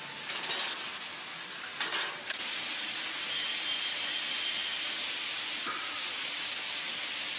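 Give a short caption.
Machining-line noise around engine cylinder blocks on a transfer line.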